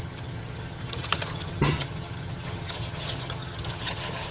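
Pages of a paperback book being leafed through by hand: a few soft paper flicks and rustles over a steady low hum.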